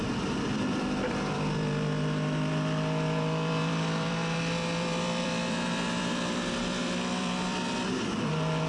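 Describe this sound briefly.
Porsche 914/6 GT's air-cooled flat-six racing engine heard from inside the cabin on track, its pitch climbing between gear changes and dropping at each shift.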